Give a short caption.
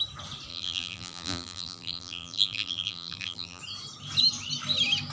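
Domestic canary singing a fast, rough 'ngeriwik' chatter: a dense stream of quick high chirps and trills, over a faint steady hum.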